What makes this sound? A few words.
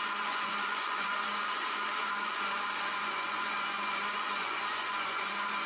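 blender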